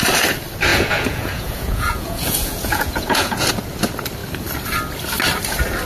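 Long-handled digging tool striking and scraping dry, stony earth: a handful of irregular sharp chops, the sharpest about five seconds in.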